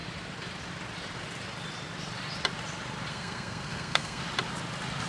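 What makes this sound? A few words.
ambient noise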